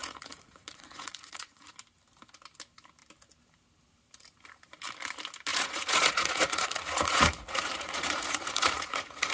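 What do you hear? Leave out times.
Clear plastic zip-lock bag crinkling and rustling as hands pull it open and take parts out. The crinkling comes in two spells.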